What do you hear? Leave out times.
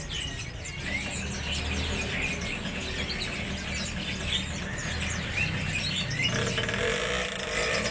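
A chorus of many caged songbirds chirping and calling at once, with rapid short chirps overlapping throughout.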